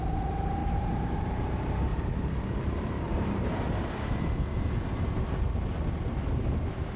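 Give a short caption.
Kart engine heard onboard at racing speed, its pitch climbing as it accelerates and dropping back as it lifts and brakes for corners, over a steady rushing noise.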